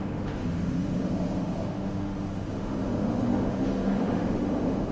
porto, maus habitos - garage 3rd floor
garage 3rd floor haus habitos, sounds and echos from the futureplaces festival
14 October, 18:00